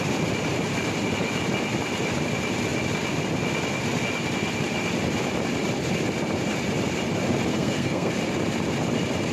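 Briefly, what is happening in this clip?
Open motorised rail inspection car running along the track: a steady drone of its engine and wheels on the rails, with a constant high whine above it.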